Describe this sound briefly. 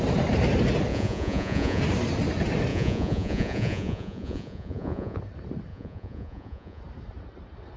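Diesel locomotive passing close by, sounding its chime air horn in three blasts, the last one long, over a heavy engine rumble.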